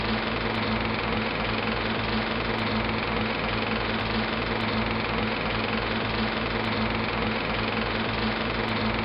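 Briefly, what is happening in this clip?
Tape machine running: a steady mechanical whirring clatter over a low hum, with a fast regular pulse.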